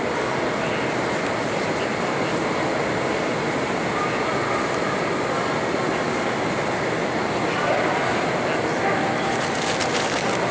E 42nd St, New York, NY, USA - Grand Central Terminal at night
Grand Central Terminal, Main Concourse, at night.
United States, 5 April 2022